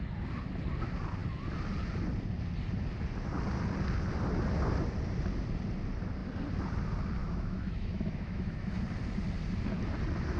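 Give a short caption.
Airflow rushing over the microphone of a camera mounted on a hang glider's wing in flight: loud, steady wind noise.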